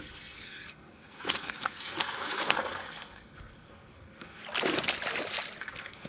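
Water splashing in two surges as a hooked bass thrashes at the surface, followed by a few sharp knocks near the end.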